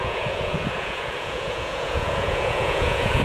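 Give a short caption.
Jet airliner engines running loudly and steadily, an even noise with no break.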